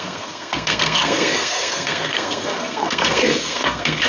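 Metal ladle stirring and scraping goat-meat curry in a metal kadhai, with several sharp clinks against the pan over the sizzle of the frying meat.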